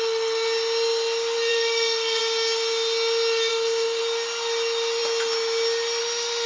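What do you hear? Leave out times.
Electric palm sander running steadily on the cut top of an oak log, with a steady whine.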